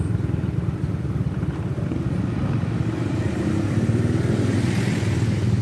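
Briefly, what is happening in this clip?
Motorcycle engine running steadily while riding along a street.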